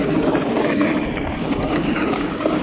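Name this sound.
bicycle tyres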